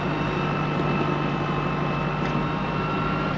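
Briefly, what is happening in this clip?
Tractor engine running steadily as it tows the boat on its trailer across the sand, its note slowly dropping in pitch.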